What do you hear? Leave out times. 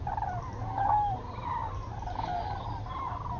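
A flock of birds calling faintly, many short honking calls overlapping without a break.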